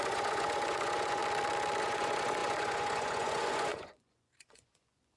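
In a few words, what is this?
sewing machine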